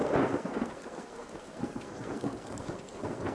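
Thunder rolling over steady rain: a loud crack at the start that rumbles and fades away under the hiss of the rain.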